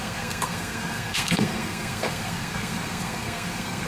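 A few light clicks and taps from small parts and tools handled at the work bench: a quick cluster about one and a half seconds in and a single tap shortly after, over a steady low hum.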